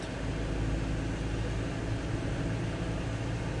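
Steady low rumble of a car driving along a country road, engine and tyre noise heard from inside the cabin.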